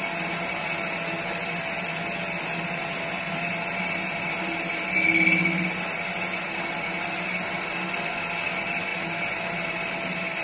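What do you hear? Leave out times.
Milling machine spindle running steadily while a twist drill cuts a hole down through the cylinder block casting.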